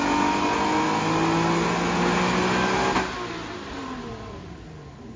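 Tuned Infiniti Q50 Sport V6 accelerating hard, its exhaust note climbing steadily in pitch. A little after three seconds in there is a single sharp crack, then the revs fall and the sound fades away.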